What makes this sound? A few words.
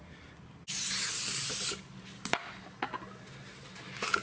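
aerosol spray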